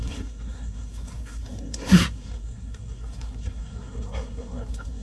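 One short, noisy snort-like animal sound about two seconds in, from the goat or puppies close to the microphone, against otherwise quiet background.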